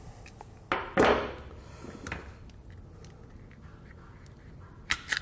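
Hand wire stripper (Capri) cutting and stripping a wire: one sharp snip about a second in, then a few lighter clicks of the tool.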